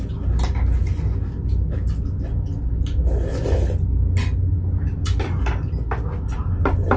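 Mealtime eating sounds: spoons and chopsticks clicking and clinking against heavy earthenware soup pots and dishes, with a short sip or slurp of beef rib soup broth about three and a half seconds in and a few louder clinks near the end, over a steady low hum.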